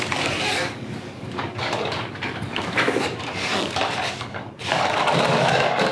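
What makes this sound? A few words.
desk handling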